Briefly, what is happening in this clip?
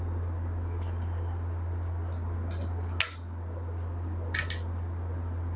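Sharp plastic clicks and cracks from the red cap of a Royal Stag whisky bottle being twisted to break its seal.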